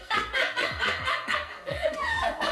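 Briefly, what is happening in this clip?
Several young people laughing hard together in a fit of giggles, their laughs overlapping.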